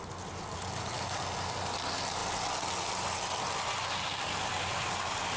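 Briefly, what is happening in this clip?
Voltamp two-truck electric toy trolley running laps of an oval of metal track: motor whir and wheels rattling on the rails.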